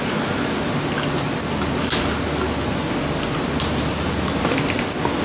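Fingers picking at boiled shellfish shell, with faint small clicks and one sharp snap of shell about halfway through.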